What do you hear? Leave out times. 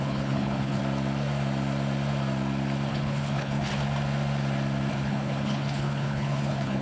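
Terramite T9 backhoe loader's Perkins diesel engine running at a steady speed, with a few light knocks over the engine sound.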